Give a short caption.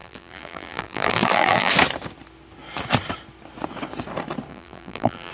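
Plastic trading-card sleeves and rigid top loaders being handled: scattered sharp clicks of plastic against plastic and the tabletop.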